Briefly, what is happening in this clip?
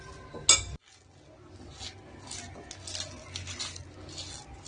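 Hand mixing onion bonda batter of gram flour, rice flour and chopped onion in a cut-glass bowl.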